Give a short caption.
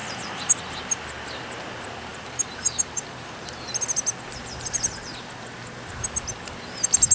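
Songbird chirps.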